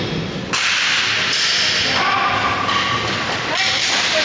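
Inline hockey play on a rink: a sudden sharp crack under a second in, then continuous noisy play sound with faint distant shouts.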